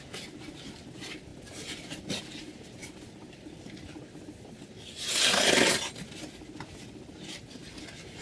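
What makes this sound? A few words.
knife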